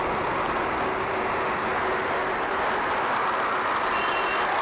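Wind and road noise on a moving motorcycle, a steady rush with the engine running underneath; the low rumble thins near the end as the bike slows.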